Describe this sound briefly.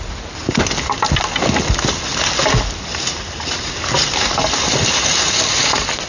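Wooden sticks knocking and snapping while dry twigs and brush crackle and rustle, handled to build up a debris shelter and its bedding.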